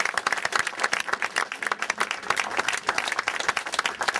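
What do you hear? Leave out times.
A small crowd applauding: many hands clapping in a dense, steady patter.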